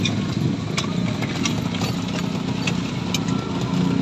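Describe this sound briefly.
Ride noise inside a small e-bike cab on a wet street: tyre hiss and spray on the wet road, with light rattling.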